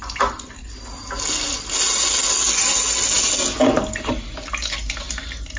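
Water spurting from an opened radiator bleed valve into a plastic jug for about two seconds, draining water to lower an over-pressurised central heating system; a sharp knock as it stops.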